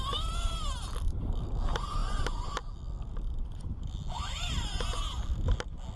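Fishing reel's drag screaming as a hooked fish pulls line off the spool: a wavering whine that rises and falls in pitch and comes in spurts, with a few sharp clicks over a steady low rumble.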